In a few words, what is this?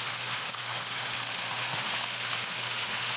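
frying oil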